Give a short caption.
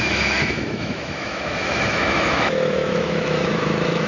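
Road traffic and motorcycle engines running.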